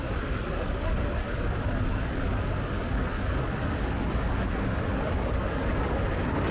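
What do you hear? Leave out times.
Busy city-street traffic on wet pavement.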